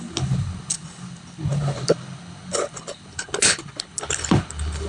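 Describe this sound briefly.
Packing tape and clear plastic wrap being torn off a taped cardboard courier package, with crinkling plastic.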